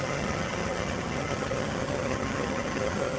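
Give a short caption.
Fiat Hitachi EX165 tracked excavator's diesel engine running steadily under load while the arm and bucket dig silt out of a drainage ditch.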